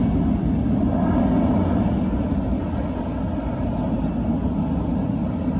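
Airbus A320-214's twin CFM56-5B turbofan engines at climb thrust just after takeoff: a steady low roar, fading slightly as the airliner climbs away.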